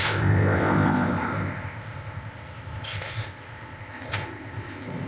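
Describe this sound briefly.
Stick (arc) welding tack welds on a small steel-bar grille.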